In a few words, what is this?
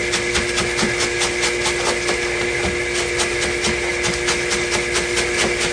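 felting needle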